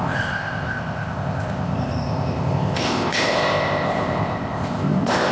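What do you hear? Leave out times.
Baseball bat hitting a pitched ball in a batting cage.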